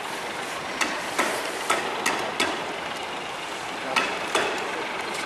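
Seven sharp knocks at uneven intervals, each like a hammer blow: five in a quick run in the first half, then two more a little after four seconds in, over a steady background hiss.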